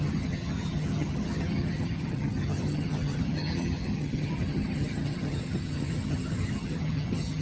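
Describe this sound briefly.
Norfolk Southern freight train rolling past at close range: a steady low rumble of wheels on rail.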